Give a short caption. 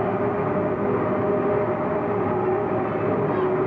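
Small amusement-park ride train running along its narrow track: a steady running noise with a faint, constant hum.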